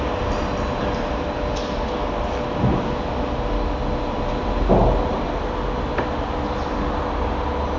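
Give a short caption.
Steady low machine hum and rumble with faint constant tones, the background noise of a car workshop.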